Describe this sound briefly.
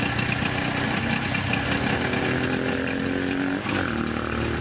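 Nissan 8 hp two-stroke longshaft outboard motor running steadily, its lower unit in water.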